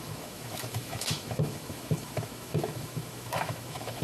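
Scattered small plastic clicks and taps as the back cover of a Canon EOS 60D is eased off the camera body by hand.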